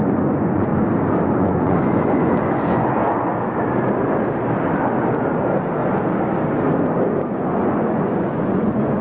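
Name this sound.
jet aircraft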